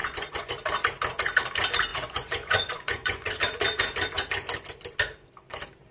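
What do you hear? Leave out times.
Eggs being beaten with a metal fork in a ceramic bowl: fast, even clicking strokes of the fork against the bowl.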